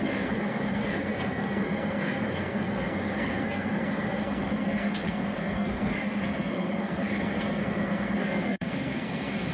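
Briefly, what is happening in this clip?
CNC vertical lathe making a roughing cut on a large steel disc.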